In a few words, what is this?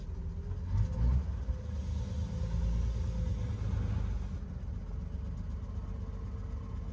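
car engine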